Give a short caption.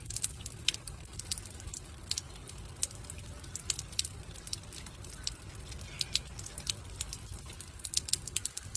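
Campfire crackling.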